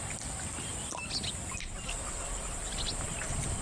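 Outdoor pond-side ambience: small birds chirping with short twittering calls over a steady high-pitched insect buzz, broken by a few sharp clicks.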